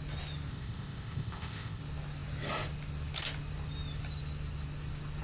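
Steady, high-pitched drone of a summer cicada chorus, with a steady low hum beneath it and a couple of faint knocks about two and a half seconds in.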